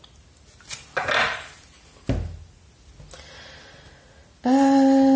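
A woman humming a single steady held note, starting suddenly near the end. Before it there are only a soft swish about a second in and a brief low knock a little after two seconds.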